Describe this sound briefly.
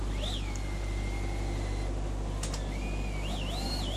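Motorboat engine running at a steady drone under way.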